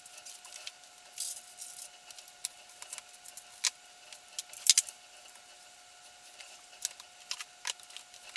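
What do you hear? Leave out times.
Scattered clicks and knocks of books and objects being handled and set down on a dresser, over a steady hum.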